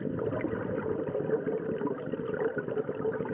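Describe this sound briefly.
Scuba diver breathing through a regulator, heard underwater.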